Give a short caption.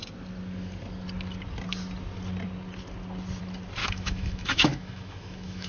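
A steady low motor hum, pulsing slightly, under scattered small metallic clicks and rattles from pliers, a fish lip-gripper and a landing net as a hook is worked out of a catfish's mouth.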